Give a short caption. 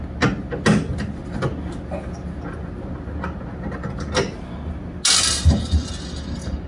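Scattered clicks, knocks and scrapes of a screwdriver and plastic parts as the control housing in a refrigerator's fresh-food compartment is unscrewed and taken out.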